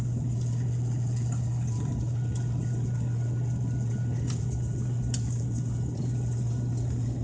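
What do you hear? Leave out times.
Steady low drone of an airliner's engines and rushing air heard inside the cabin as the plane climbs after takeoff.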